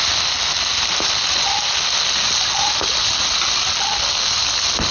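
Kokis frying in hot oil: a steady sizzle with fine crackling, and a few sharper pops about one, three and five seconds in.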